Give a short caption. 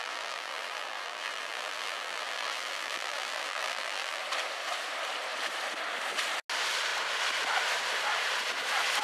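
Motorboat engines on the water with the hiss of spray.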